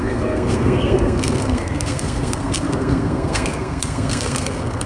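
Footsteps over the litter of a forest floor, with a few sharp snaps of dry twigs, and a faint bird call early on.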